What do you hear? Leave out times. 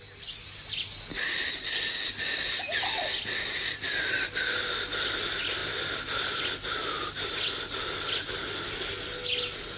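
Outdoor nature ambience of birds chirping and calling over a steady high insect chorus.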